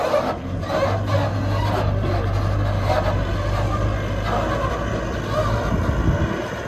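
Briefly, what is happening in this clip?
Farm tractor's diesel engine running under load as it hauls a heavily loaded trailer of sacks over a rough dirt track.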